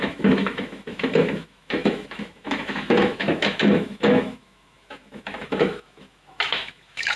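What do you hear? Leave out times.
A damp cloth scrubbing and wiping the plastic door bins and egg tray of a refrigerator, in irregular strokes of rubbing with light knocks of the plastic.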